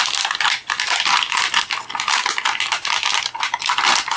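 Clear plastic parts bag crinkling and crackling as hands handle it and open it, in a dense run of small crackles.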